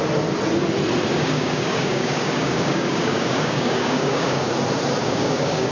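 Pack of dirt-track modified race cars running at speed, a steady wash of many V8 engines at once with no pause.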